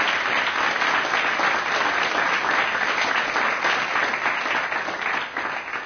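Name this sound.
crowd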